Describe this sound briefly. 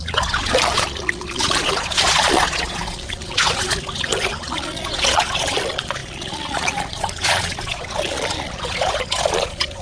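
Shallow pond water splashing and trickling around a cast net as it is gathered up by hand with a large fish in the mesh.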